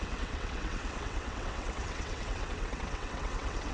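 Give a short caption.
Steady engine noise: a low rumble with a fast, even pulse that holds unchanged, over a background hiss.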